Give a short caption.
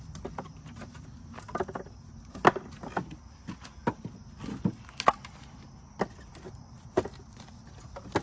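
Split firewood pieces clunking against each other and the wooden frame as they are stacked into a firewood bundle rack.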